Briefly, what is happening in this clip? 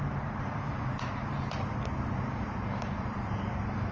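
Sharp, short knocks of a softball striking bat and glove during an infield ground-ball drill, about ten of them at irregular intervals over a steady background hiss.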